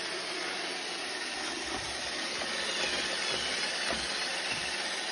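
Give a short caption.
iRobot Roomba 677 robot vacuum running while it cleans: a steady whir of its motor and brushes.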